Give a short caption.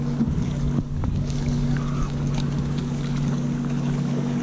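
Motorboat engine humming steadily on the lake.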